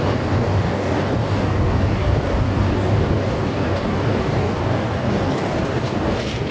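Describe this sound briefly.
Steady rushing of flowing river water, loud and unbroken, with a faint low hum beneath it.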